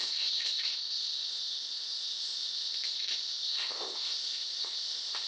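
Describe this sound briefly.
Hampton Bay St Claire 52-inch ceiling fan running, with a steady high-pitched hiss.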